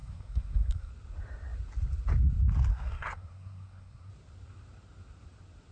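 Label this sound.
wind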